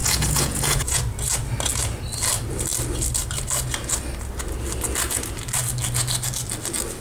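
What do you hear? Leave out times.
Knife scraping and slicing through goat head skin and flesh on a wooden board, a quick run of scratchy rasps and tearing.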